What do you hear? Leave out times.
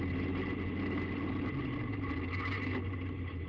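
Midwest Modified dirt-track race car's V8 engine heard from inside the car, loud and overdriven on the in-car microphone.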